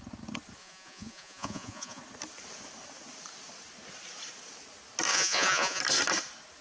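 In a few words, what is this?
rustling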